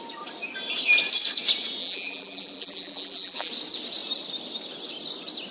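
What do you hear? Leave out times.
Songbirds chirping and twittering in quick high calls throughout.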